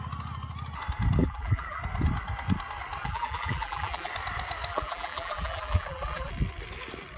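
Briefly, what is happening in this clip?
Electric motor and gearbox of an RC scale rock crawler whining, its pitch wavering with the throttle.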